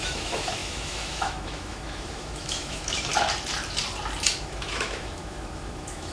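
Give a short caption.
Suntory Kakubin whisky being poured from its bottle over ice into plastic cups: a thin trickle of liquid, with a few sharp clinks.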